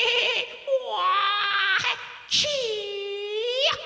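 A young person's high voice wailing in long, drawn-out notes, three of them. The last note dips in pitch and climbs back up before cutting off.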